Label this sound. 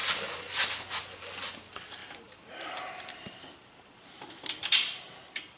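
carburetor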